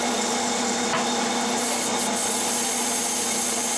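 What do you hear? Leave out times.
Clausing metal lathe running at 400 RPM while a narrow grooving tool is fed into a spinning aluminum pulley blank.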